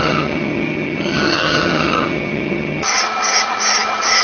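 A knife blade drawn through thin rolled parotta dough and scraping the granite countertop beneath, scoring it into strips: two slow, soft strokes, then from about three seconds in a run of short, quick strokes.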